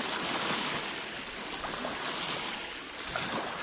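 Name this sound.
lake waves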